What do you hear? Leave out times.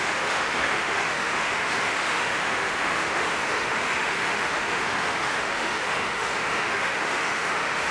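Audience applauding, a dense, steady clapping that holds at an even level throughout.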